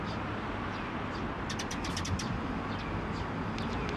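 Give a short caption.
Eurasian tree sparrows chirping, many short calls one after another, over a steady background hiss.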